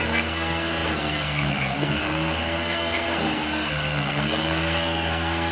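A small petrol engine on a grass-cutting machine running steadily, its pitch rising and falling slowly as it works the grass. A few short, high peeps from goslings are heard over it.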